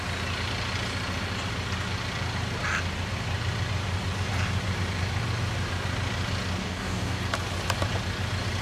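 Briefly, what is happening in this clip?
Blue-crowned conures giving short calls.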